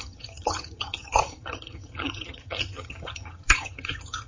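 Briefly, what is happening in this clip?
Close-miked wet chewing of spicy braised beef feet: sticky, chewy gelatinous meat worked in the mouth with a steady run of small wet clicks and lip smacks.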